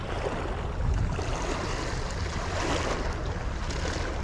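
Wind noise on the microphone over small waves lapping against shoreline rocks, a steady rush with a low rumble.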